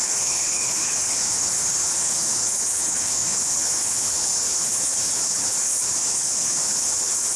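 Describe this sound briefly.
Steady high-pitched insect chorus, unbroken throughout, with a few faint bird chirps over it.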